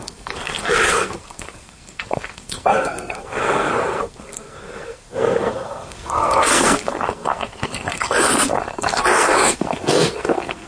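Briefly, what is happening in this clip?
Close-miked eating of carbonara Buldak stir-fried instant noodles: wet chewing, lip smacks and slurps in irregular bursts.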